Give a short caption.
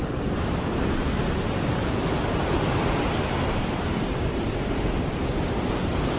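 Rough sea surf breaking on a sandy beach.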